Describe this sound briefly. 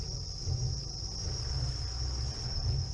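Chevrolet Niva driving over a snowy forest track, heard from a camera mounted on the outside of the car.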